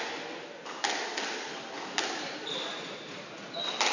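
Squash ball struck hard by rackets and cracking off the court walls, about four sharp hits a second or so apart, each echoing in the court. Short high squeaks come between the hits.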